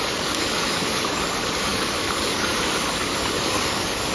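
Fast-flowing creek water rushing and churning in a steady, full roar around a wader, the current strong and turbulent with whitewater.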